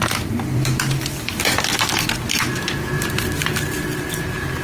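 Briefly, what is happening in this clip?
Scattered clicks, light taps and crinkles of hands, a spice container and raw tilapia pieces in a stainless steel bowl while the fish is seasoned with salt and turmeric.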